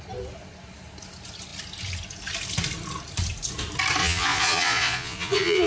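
Water running from a kitchen tap and splashing, building up about a second in and loudest a little past the middle.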